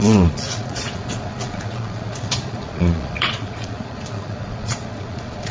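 Snow crab leg shells cracking and snapping at the mouth and between the fingers during eating, with wet mouth sounds; a sharp crack about three seconds in is the loudest. A short hummed "mm" comes near the start.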